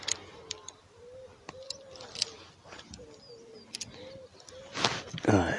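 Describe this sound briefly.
Scattered light clicks and knocks of fishing tackle and pole sections being handled.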